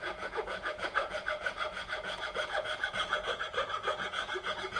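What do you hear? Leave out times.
Flat hand file rasping back and forth over the wooden rifle stock, taking the wood down flush with the brass trigger guard.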